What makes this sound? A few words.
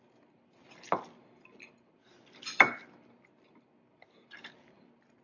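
knife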